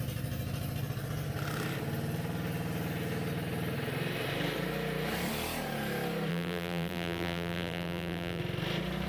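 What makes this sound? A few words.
go-kart engine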